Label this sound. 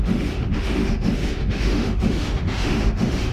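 windshield wiper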